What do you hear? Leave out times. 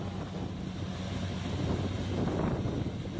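Kubota DC70 combine harvester's diesel engine and threshing machinery running steadily as it cuts rice.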